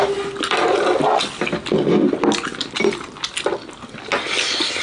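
Chopsticks and spoons clinking and scraping against bowls and dishes as people eat, in a run of short, uneven clicks.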